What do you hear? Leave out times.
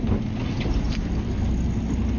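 Fishing boat's engine running with a steady low hum, with a few short clicks and knocks over it.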